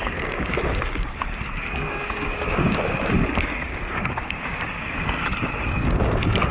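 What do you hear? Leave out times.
Mountain bike descending a wet dirt and gravel trail, heard from the rider's action camera: wind rushing over the microphone and tyres rumbling over the ground, with frequent clatter and knocks from the bike over bumps.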